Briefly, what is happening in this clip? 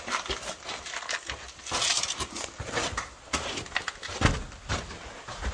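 Footsteps scuffing and crunching on gritty sand and rock, irregular.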